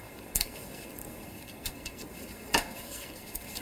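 A few sharp clicks and clacks of a small plastic shield being twisted and slid out of its clips beside the radiator, the loudest about three seconds in.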